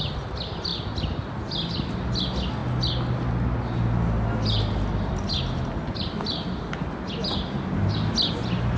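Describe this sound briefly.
A small bird chirping over and over.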